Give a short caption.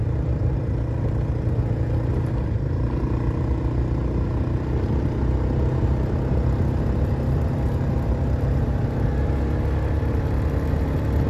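Off-road vehicle engine running steadily while driving along a dirt track: a loud, low rumble with a gently wavering pitch.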